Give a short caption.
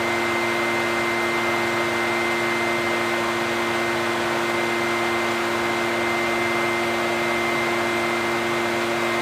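Echo backpack leaf blower running steadily: a constant engine-and-fan drone with a high steady tone over a rush of air.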